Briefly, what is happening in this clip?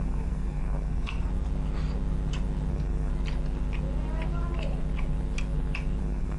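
Close-miked chewing and lip-smacking of a man eating a mouthful of rice and banana-blossom curry, with scattered short wet mouth clicks. A steady low hum runs underneath.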